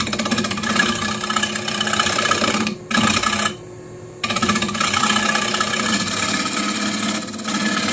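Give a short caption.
Gouge cutting the inside of a walnut bowl spinning on a Record Power Coronet wood lathe: a steady scraping hiss of the tool shearing the wood over the lathe's running hum.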